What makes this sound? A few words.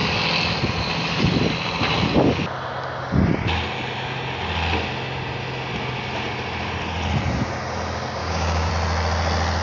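grapple crane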